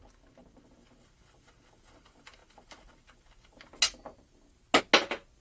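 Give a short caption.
Screwdriver and hands working on a McCulloch Mini Mac 30 chainsaw's plastic housing: scattered small clicks, scrapes and rattles as screws and parts are worked loose. A few sharper knocks stand out.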